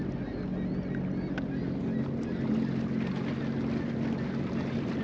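Sea-Doo GTX 170 personal watercraft's three-cylinder Rotax engine running steadily, with water washing along the hull.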